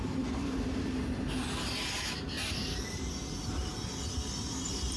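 PKP Intercity ED250 Pendolino electric train at the platform, a low rumble with a steady hum. About one and a half seconds in, a burst of air hissing lasts roughly a second, with a short break in the middle.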